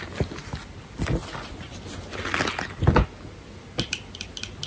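Pink rubber dishwashing glove pulled off a hand close to the microphone, giving rubbery rustling and crackling with a soft thump about three seconds in. Near the end comes a quick run of light taps.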